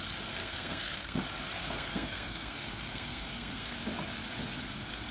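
Dry lentils, chopped onion and garlic sizzling in olive oil in a pan as they sauté, with a steady frying hiss and a few soft scrapes of a spatula stirring them.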